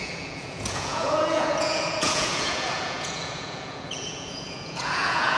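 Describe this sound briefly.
Badminton doubles play in a large, echoing hall: sharp racket strikes on the shuttlecock and short squeaks of shoes on the court mat, repeated irregularly, with players' voices between rallies.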